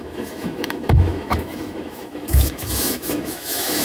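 Rubbing and handling noise against a car's plastic interior door trim panel, with one sharp knock about a second in and a dull thump a little later.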